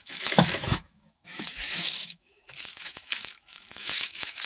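Clear plastic packaging bags crinkling and rustling as they are handled, in four bursts with short pauses between.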